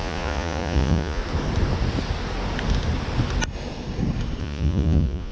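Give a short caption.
Wind buffeting an action camera's microphone while riding a bicycle along a city road, a steady loud low rumble with traffic noise underneath.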